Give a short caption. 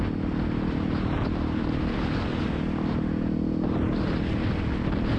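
Yamaha WR250R's single-cylinder four-stroke engine running steadily at cruising speed, with an even rush of wind noise over it.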